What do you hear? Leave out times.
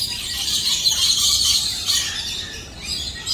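A flock of lories and lorikeets chattering.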